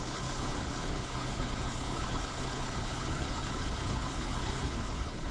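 Mondial SMX 125i supermoto's single-cylinder 125 cc four-stroke engine running at a steady, even pitch under a dense low rumble.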